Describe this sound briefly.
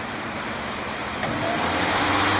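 Large axial fan of a Cramo Polar WHT 250 industrial heater running at low speed with a steady motor hum.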